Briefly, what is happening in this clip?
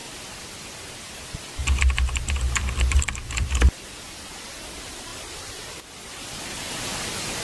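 TV static hiss.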